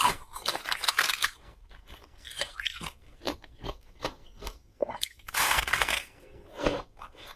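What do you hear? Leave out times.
Close-miked biting and crunching of molded colored ice, with chewing in between: runs of sharp cracks and several longer stretches of dense crunching.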